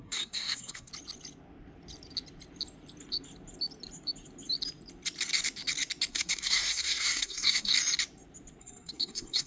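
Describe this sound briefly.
Powered ultrasonic dental scaler scraping tartar off a dog's teeth.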